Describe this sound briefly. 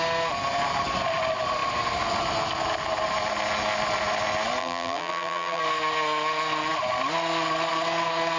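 Tuned 70cc two-stroke engine of a Puch Maxi racing moped at full throttle, its pitch climbing steadily along each straight and dropping sharply several times as the throttle comes off for corners.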